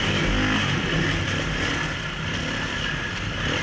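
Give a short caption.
KTM 350 four-stroke single-cylinder enduro motorcycle engine revving up and down as it is ridden hard over rough ground, with the bike's rattles and clatter throughout.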